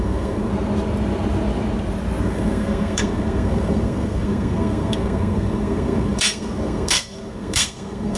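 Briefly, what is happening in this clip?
Hand hammer striking the top die of a vise-held guillotine forging tool, sharp metallic blows on steel as a piece of hot steel is pressed between the dies.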